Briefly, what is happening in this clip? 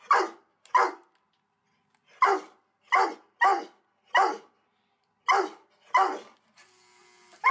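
Doberman barking over and over at a white remote-control toy car it is afraid of: short single barks, often in quick pairs or threes, with brief pauses between them.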